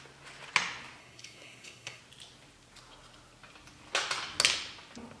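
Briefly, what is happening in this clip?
Mussel shells clicking and cracking as they are handled and pried open for eating, with soft eating sounds.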